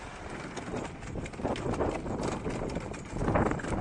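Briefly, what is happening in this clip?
Hard plastic wheels of a Little Tikes Cozy Coupe ride-on toy car rolling and rattling over a rough paved path as it is pushed along.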